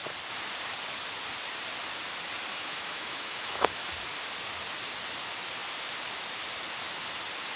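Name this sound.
knock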